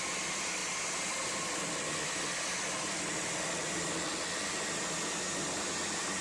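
HYCHIKA 8-inch brushless battery chainsaw cutting through a log: the chain and motor run steadily, with a high whine that drops slightly in pitch as the saw works through the wood.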